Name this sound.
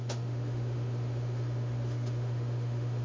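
machine hum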